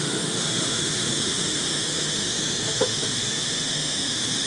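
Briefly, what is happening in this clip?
Steady high-pitched hiss of outdoor background noise.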